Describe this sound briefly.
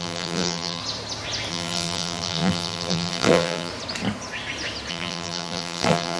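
Outdoor ambience of faint high chirping and scattered light ticks.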